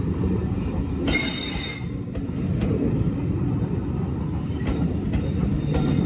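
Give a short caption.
A steam locomotive hauling coaches approaches and passes close by.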